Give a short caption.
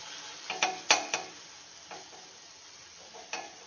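Radhaballavi (stuffed dough puris) deep-frying in hot oil in a kadai: a soft sizzle with a few knocks of utensils.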